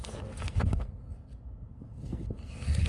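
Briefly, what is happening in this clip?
Handling noise of a hand-held phone.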